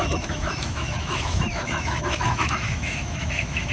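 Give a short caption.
Dog panting as a Great Dane and a small puppy play-wrestle.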